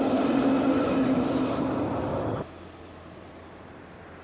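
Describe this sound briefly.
City street traffic, with a tram, crossing a bridge.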